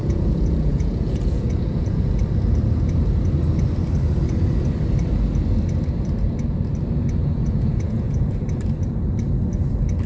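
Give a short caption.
Car driving in traffic heard from inside the cabin: a steady low rumble of engine and road noise, with a few faint clicks.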